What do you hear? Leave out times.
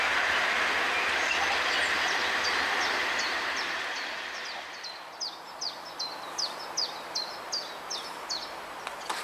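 A 201Eo (ET22-type) electric locomotive running light on its own, its wheels and running gear on the rails, fading steadily as it moves away.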